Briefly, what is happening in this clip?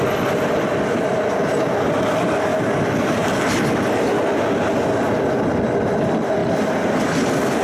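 Tram running along its tracks, heard from on board: a steady rumble of wheels on rails with a steady hum from the running gear.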